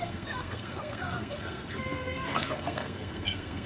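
Indistinct voices of people talking at a distance, too faint to make out words, one voice holding a note for about half a second near the middle, over a steady low rumble.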